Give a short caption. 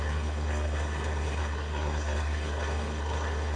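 Truck-mounted borewell drilling rig running under load: a heavy, steady engine drone over a rushing noise of compressed air blowing mud and cuttings out of the hole.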